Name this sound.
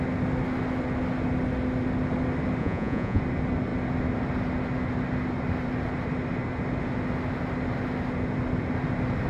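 model airplane motor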